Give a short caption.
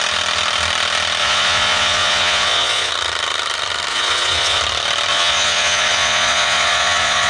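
Enjomor Ross-yoke Stirling engine with glass cylinders and graphite pistons, running steadily on its gas burner, with a continuous mechanical rattle from its linkage and bearings.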